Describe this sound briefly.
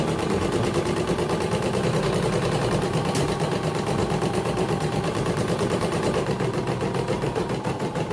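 CNY portable computerized embroidery machine stitching a design with its cover off: a rapid, steady clatter from the needle bar and hoop drive.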